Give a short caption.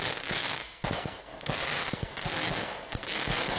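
Lesli Dezemberfest 20 mm compound firework battery firing.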